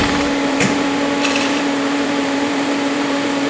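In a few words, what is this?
welding machine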